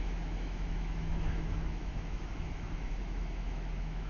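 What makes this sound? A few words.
boat engine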